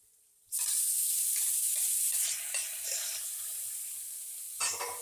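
Raw chicken pieces dropped into hot oil and masala in a frying pan: a sudden loud sizzle about half a second in that slowly dies down. A spoon scrapes and knocks against the pan as the chicken is stirred in.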